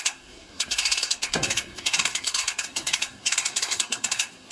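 Rapid metallic ratcheting clicks in three bursts of about a second each, the last near the end.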